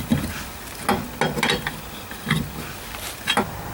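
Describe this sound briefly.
Steel wheel being refitted and its wheel bolts run in and tightened with a four-way cross wrench.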